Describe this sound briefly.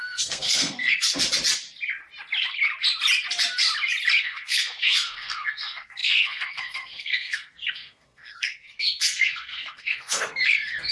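Budgerigars warbling and chattering almost without pause, mixed with sharp squawks: the courtship chatter used to bring pet budgies into breeding condition.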